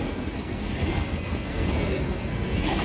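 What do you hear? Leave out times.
Freight train of covered grain hopper cars rolling past, steel wheels clacking over the rail joints, growing steadily louder as the cars come close.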